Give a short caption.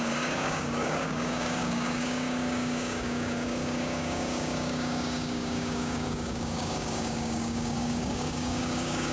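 The GMC C1500's ZZ502 big-block V8 held at steady high revs during a burnout.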